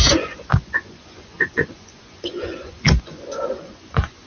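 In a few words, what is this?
handling noise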